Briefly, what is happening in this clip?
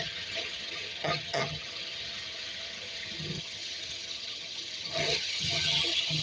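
A metal spatula knocks and scrapes against a kadhai as tomato masala is stirred and mashed.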